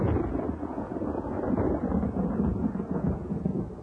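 Thunder: a sudden clap, then a long low rumble that slowly fades.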